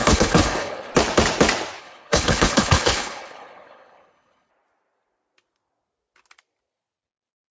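Brownells BRN-4 short-stroke-piston rifle, fitted with a SureFire three-prong WarComp muzzle device, fired in three rapid strings of about four, three and six shots. Each string dies away in an echo.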